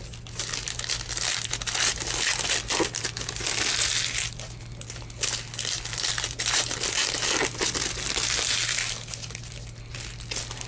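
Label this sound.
foil wrapper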